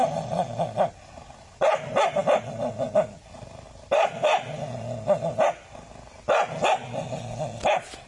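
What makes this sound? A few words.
dog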